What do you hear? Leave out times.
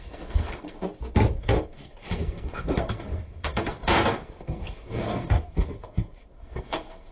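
Cardboard boxes of a Panini Immaculate Baseball hobby box being opened and handled on a tabletop close to the microphone.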